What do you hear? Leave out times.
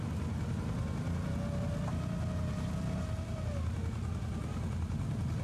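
ATV engines running hard in deep mud, their wheels spinning. There is a steady heavy rumble, and a whine rises and falls in pitch as one revs.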